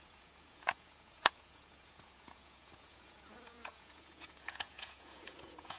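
A Nile monitor digging in sand gives scattered sharp clicks and scratches; the two loudest clicks come a little over half a second in, and a busier run of scratches comes in the second half. Behind them an insect trills high and thin, coming and going.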